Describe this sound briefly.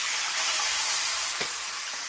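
Diced tau kwa (firm tofu) cubes dropping into hot oil in a wok.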